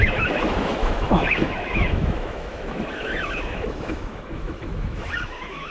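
Small sea waves washing and splashing over shoreline rocks, with wind buffeting the microphone.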